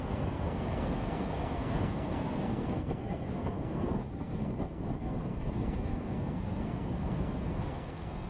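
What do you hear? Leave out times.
Wind rushing over the camera microphone together with the hiss and scrape of skis sliding on packed snow during a downhill run. The noise is steady and loud.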